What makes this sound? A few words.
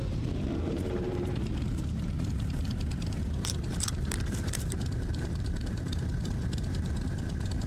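motorcycle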